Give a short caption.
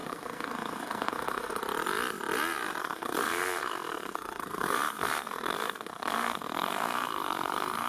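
Toyan FS-L200 two-cylinder four-stroke nitro model engine running in an RC truck as it is driven, its pitch rising and falling over and over as the throttle is opened and eased off.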